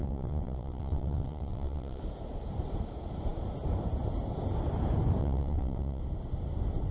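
Heavy surf breaking and washing over a rock ledge, mixed with wind buffeting the microphone.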